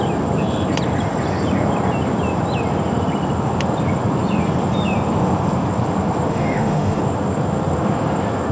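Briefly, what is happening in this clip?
Outdoor ambience dominated by a steady, high-pitched insect drone over a low hiss, with scattered faint bird chirps and a few sharp clicks.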